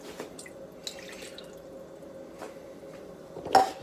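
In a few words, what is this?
water tap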